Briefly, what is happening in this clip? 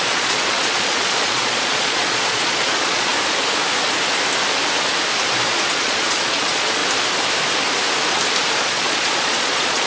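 Steady rain falling on a spruce forest: an even hiss of rainfall with a few faint ticks of single drops.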